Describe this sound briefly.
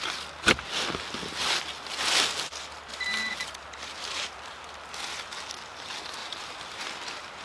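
Hand digger chopping into dry leaf litter and forest soil, with crunching leaves and scraping dirt.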